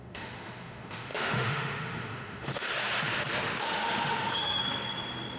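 Badminton rackets striking a shuttlecock in a rally: about five sharp hits a second or so apart, each ringing on in the hall's echo.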